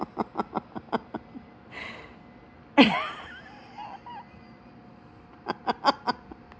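A woman laughing in quick breathy pulses, about six a second, in two bouts near the start and near the end, with a short high squeal that slides down in pitch about two and a half seconds in.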